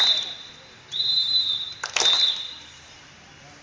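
A whistle blown in three short blasts, the second one longest, keeping time for a group exercise drill. Sharp cracks mark the start of the first and last blasts.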